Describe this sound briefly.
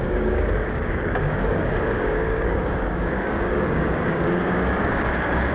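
Traffic heard from a moving bicycle.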